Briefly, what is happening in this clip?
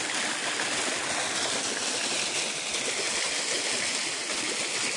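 Steady hiss of water falling and splashing into a pond, from a small fountain jet and the thin streams of a nearby cascade.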